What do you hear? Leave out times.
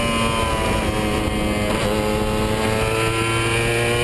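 Kawasaki 150 RR's stock two-stroke single-cylinder engine under way, still in its run-in period.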